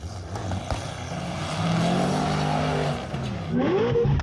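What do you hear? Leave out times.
Supercharged LS9 V8 of a Corvette ZR1, heard from inside the cabin.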